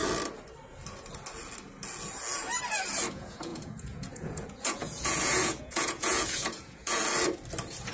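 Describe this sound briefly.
Hand screen printing.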